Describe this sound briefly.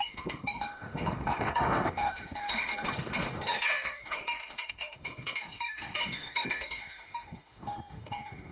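A metal sheep bell (cencerro) clanking irregularly as sheep jostle while the ram mounts a ewe.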